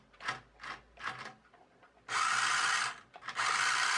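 Small electric drive motor of a wired remote-control toy car whirring loudly as its wheels spin in the air, in two runs a little apart, the first beginning just over halfway through, after a few short clacks near the start. The toy is being run on fresh batteries, and the motor running shows it works.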